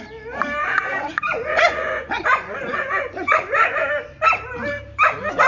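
Dogs barking repeatedly in short, high yelping barks, about two a second.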